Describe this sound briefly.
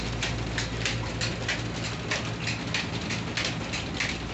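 An old stone flour mill (atta chakki) driven by a 25 HP electric motor through a long flat belt, running.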